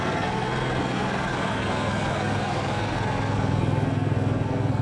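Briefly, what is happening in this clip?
Small single-cylinder engine of a 1960s Essick road roller running steadily while the roller is driven, at an even level throughout.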